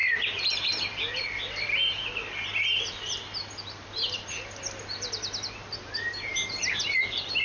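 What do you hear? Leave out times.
Several woodland songbirds singing in spring, overlapping whistled phrases and fast, evenly spaced trills one after another.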